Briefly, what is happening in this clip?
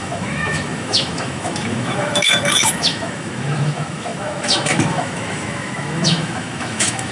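A few sharp metallic clinks from motorcycle front-fork steering parts being handled and fitted together.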